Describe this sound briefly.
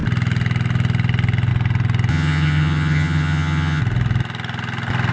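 Single-cylinder diesel engines of two-wheel walking tractors running hard while pulling loaded trailers through deep mud.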